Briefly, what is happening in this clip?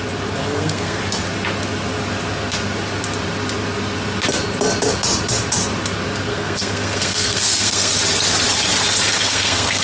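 Ginger sizzling in hot oil in a stainless steel wok.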